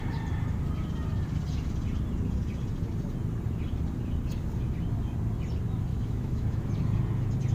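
Steady low background hum with scattered short, faint high chirps, like small birds calling.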